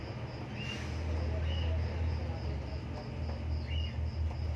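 A few short, faint high squeaks from newborn kittens nursing on their mother, about three of them, over a low steady hum and a high chirp repeating about three times a second.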